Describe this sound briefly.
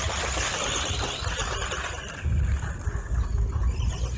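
Electric RC buggy (Tamiya Grasshopper II type) driving on a dirt track: the motor whines in repeated surges as it accelerates and lets off, with the tyres scrabbling and throwing dirt.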